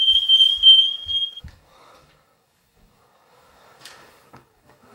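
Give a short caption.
Aico smoke alarms sounding their high-pitched, pulsing alarm tone, set off with the test button.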